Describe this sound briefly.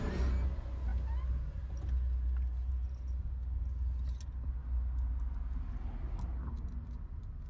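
Steady low rumble of a vehicle engine running nearby.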